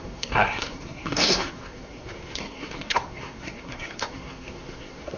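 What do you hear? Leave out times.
Close-miked eating sounds of spicy beef soup (yukgaejang) with rice: wet chewing and small mouth clicks throughout.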